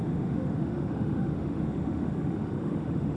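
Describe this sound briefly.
Steady drone of a Cessna 172 Skyhawk's engine and propeller heard inside the cabin while on approach, even and unbroken with no separate knocks or bumps.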